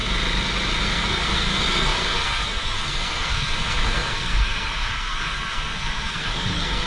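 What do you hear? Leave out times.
Motorcycle engine running and traffic noise while riding in slow traffic, with rushing noise on the camera microphone.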